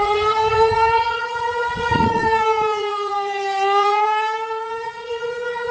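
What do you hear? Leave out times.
ASC T-128 outdoor warning siren sounding a fast wail.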